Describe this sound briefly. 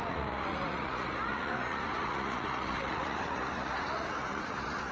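Surf washing over a rocky, boulder-strewn shore, with wind on the microphone: a steady rushing noise.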